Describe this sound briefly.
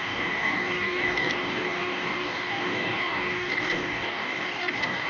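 SNCF Fret electric locomotive moving slowly, giving a steady electric whine and hum made of several held tones.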